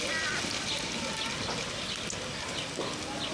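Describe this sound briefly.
Hot oil sizzling and crackling in an iron karahi as batter-dipped green chilli fritters deep-fry, with a few short calls from farmyard fowl in the background.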